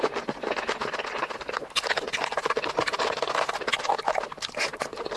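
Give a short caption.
A person eating close to the microphone: wet chewing, crunching and mouth clicks in quick irregular succession, with fingers mixing rice and curry.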